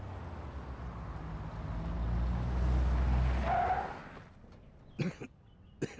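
Period car's engine running and driving, the engine and road noise building to a peak about three to four seconds in, with a brief squeal near the peak. It then falls away.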